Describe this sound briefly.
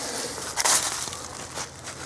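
Crunching and scraping of soil and dry leaf litter being dug out by a gloved hand, in many short irregular strokes.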